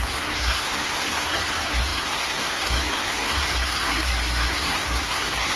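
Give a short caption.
Small waterfall spilling over a stone ledge into a pool: a steady, unbroken rush and splash of falling water.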